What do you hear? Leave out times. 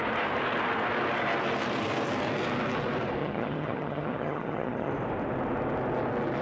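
F-35 fighter jet engine roaring loudly and steadily overhead.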